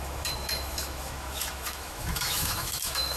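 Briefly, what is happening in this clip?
Scattered sharp clicks and light clinks over a low steady hum.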